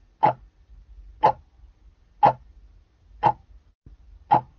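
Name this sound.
clock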